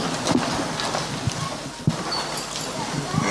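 A few faint, short knocks and thumps over a quiet hall: two close together near the start and one more a little past the middle. They are handling noise from a handheld microphone.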